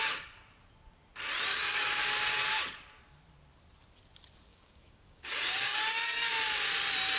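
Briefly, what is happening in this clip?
Remington Ranger electric chainsaw run in five short bursts while cutting small tree limbs. Its motor whine rises as it spins up and drops away each time the trigger is let go, with quiet between the bursts.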